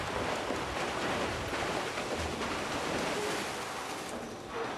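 Food waste pouring from a tipped container into a steel hopper: a loud, steady rushing noise that dips briefly near the end.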